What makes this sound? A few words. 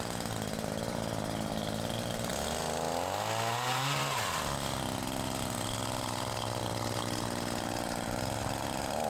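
pole saw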